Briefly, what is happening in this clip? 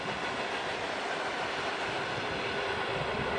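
EP2D electric multiple unit passing at speed, with a steady rumble and clatter of wheels on the rails.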